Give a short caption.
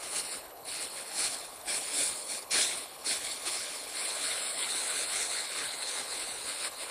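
Thin plastic bag crinkling and rustling as it is handled, with scattered scrapes and crunches of snow underfoot.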